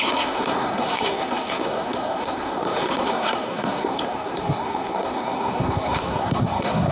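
Pileated woodpecker chipping at a dead tree trunk as it digs for food: irregular single sharp knocks, a few a second at most, louder and quicker together about six and a half seconds in.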